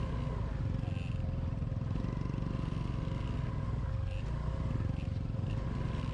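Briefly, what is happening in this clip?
Motorcycle engine running steadily while riding along a muddy dirt track, with a steady whine over a dense low rumble of wind on the microphone.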